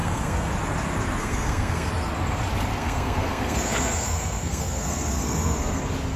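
Steady outdoor background noise: a low rumble, like wind on a phone microphone, under a high insect-like hiss that grows brighter a little over halfway through.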